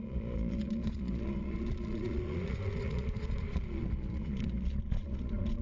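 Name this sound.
car engine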